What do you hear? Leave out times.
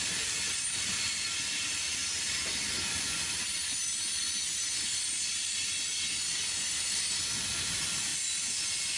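Coal train's loaded hopper cars rolling past over the rails: a steady, loud hiss of wheels on rail with irregular low clanks and rumbles from the cars and a thin steady high tone running through it.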